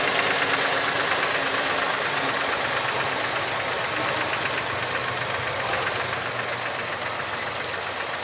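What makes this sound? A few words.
tractor engine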